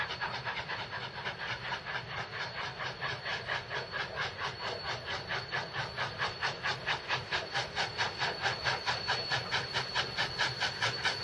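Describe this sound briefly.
Union Pacific 844, a 4-8-4 steam locomotive, working past with rapid, even exhaust chuffs. The chuffs grow louder as it approaches and stay loud as it goes by, with a steady high whine over them.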